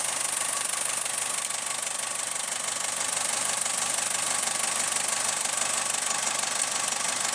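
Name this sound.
diesel engine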